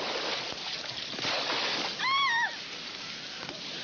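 Surf and splashing water from a swimmer struggling in the waves. A single shouted cry for help, rising then falling, comes about two seconds in and is the loudest moment.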